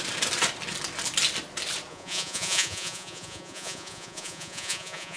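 Baking paper rustling and crinkling in quick, irregular crackles as bacon weaves are rolled up in it.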